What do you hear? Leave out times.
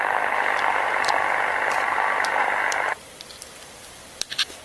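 Shortwave static hiss from a DEGEN DE1103 receiver in SSB mode near 8495 kHz, with the faint tone dashes of a one-letter Morse beacon sending "M" barely audible in the noise.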